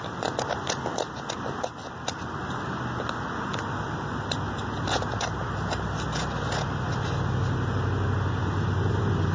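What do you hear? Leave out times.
Several sharp clicks.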